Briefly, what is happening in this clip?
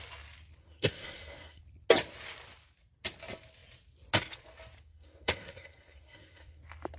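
Garden hoe chopping into hard, dry soil.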